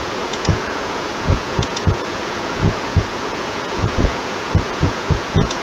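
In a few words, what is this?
computer mouse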